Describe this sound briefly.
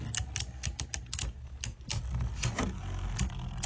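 Scattered plastic clicks and knocks of Beyblade tops being handled.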